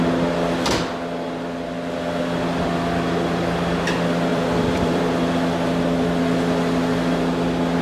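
Lexus IS250's 2.5-litre V6 idling steadily with the hood open, a constant even hum. A single sharp click sounds about half a second in.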